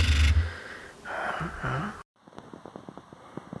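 A loud handling thump and rumble on the microphone, then a short breathy snort of laughter. After a sudden cut come only faint scattered clicks.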